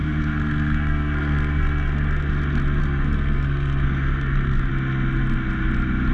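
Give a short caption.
Motor vehicle engine running steadily while driving along a paved road.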